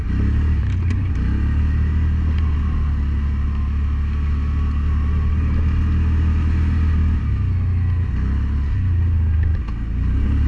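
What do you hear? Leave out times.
ATV engine running as the quad is ridden along a trail. The revs drop and pick back up several times as the throttle is eased and reopened.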